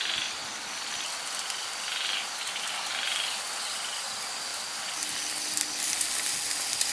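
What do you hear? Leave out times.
Outdoor night ambience.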